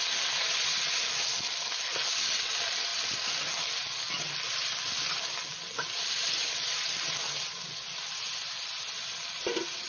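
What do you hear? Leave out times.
Cut vegetables (potato, pumpkin, beans) sizzling loudly in hot oil in a karahi, just tipped in over a spice tempering.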